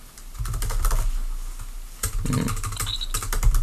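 Computer keyboard typing: quick runs of key clicks, a few about half a second in and a dense run through the second half, over a low steady hum.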